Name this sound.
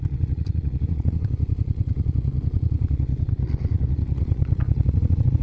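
motorcycle engine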